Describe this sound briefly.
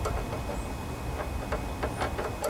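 Scattered light metallic clicks and taps at irregular times as a hand tool works the throttle linkage of a Kohler Command twin-cylinder engine that is not running, over a low steady rumble.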